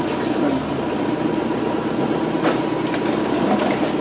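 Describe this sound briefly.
Machinery running steadily: a constant hum with a held tone, and scattered short clicks and clinks.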